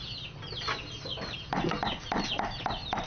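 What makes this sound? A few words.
knife chopping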